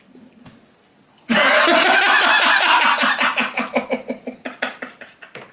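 A man laughing hard: a run of quick laugh pulses starts about one and a half seconds in and gradually trails off.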